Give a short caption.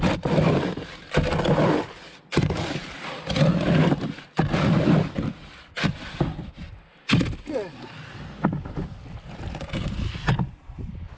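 A shovel turning wet concrete in a wheelbarrow.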